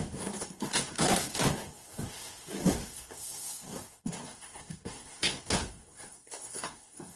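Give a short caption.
Large cardboard shipping box being handled and opened: irregular scraping and crackling of cardboard flaps and rustling of plastic packing.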